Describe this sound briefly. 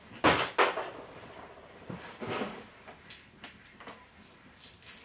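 Objects being handled and set down on a workbench: irregular knocks, clatters and scrapes.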